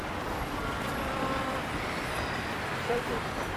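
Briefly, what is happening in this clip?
Steady city street traffic noise: cars and vans running and passing at a busy intersection.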